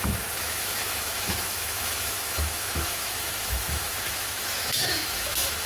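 Spatula stirring minced meat in a frying pan over a faint steady sizzle, with soft bumps as the meat is pushed around and two sharp taps of the spatula against the pan near the end.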